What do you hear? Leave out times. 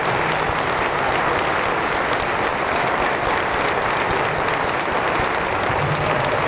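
A large audience applauding steadily without a break, a dense mass of clapping that fills a cathedral.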